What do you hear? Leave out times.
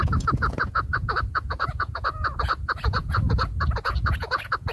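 Chukar partridges calling.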